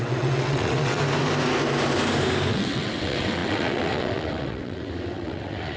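A pack of dirt late model race cars running hard on a dirt oval, their V8 engines growing louder as they pass about two seconds in, then fading away.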